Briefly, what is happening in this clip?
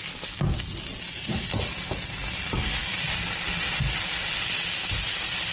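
Stir-fry of beef, peppers, carrots and ramen noodles sizzling steadily in a hot wok, with frequent short knocks and scrapes of a metal utensil against the pan as it is stirred and tossed.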